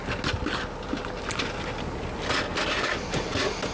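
Scattered light clicks and knocks, with some rustling, as items are handled and moved about on the shelves, more of them in the second half.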